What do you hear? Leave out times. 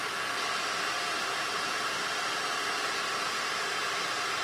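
Shop vac running steadily, drawing air through a Dremel VRT1 vacuum-powered rotary tool whose air turbine spins with a high whine.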